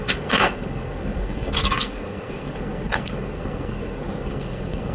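Scissors snipping the yarn to fasten off a finished crochet piece: a couple of short cuts and rustles in the first two seconds, then a single sharp click about three seconds in.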